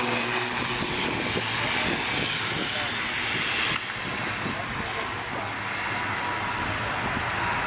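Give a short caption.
Beechcraft King Air C90's twin PT6A turboprops and propellers on landing: a steady low propeller drone with a rushing whine. It grows louder as the aircraft comes down onto the runway and rolls past.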